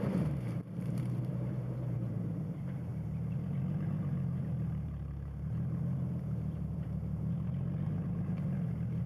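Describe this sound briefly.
Jeep Wrangler TJ engine running off-road, heard from outside as it works along the trail.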